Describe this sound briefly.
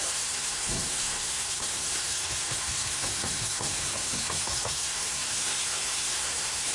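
Onion and tomato paste with cumin seeds sizzling steadily in hot ghee in a non-stick frying pan, the masala being fried on high flame. It is stirred with a spatula that gives a few light knocks and scrapes against the pan.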